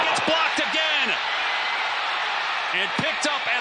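Stadium crowd noise swelling as a punt is blocked, with short excited voices breaking through about half a second in and again near the end.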